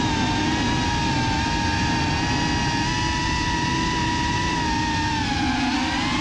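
GEPRC FPV quadcopter's brushless motors and propellers whining steadily, a high hum with overtones. The pitch sags about five and a half seconds in and climbs back near the end as the throttle eases off and picks up again, over a rough low rumble.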